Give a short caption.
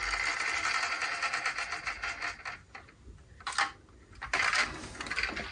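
Small clicks and taps of a diecast model car being handled, its opening doors and hood moving.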